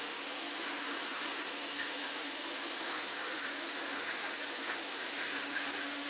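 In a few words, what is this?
air blower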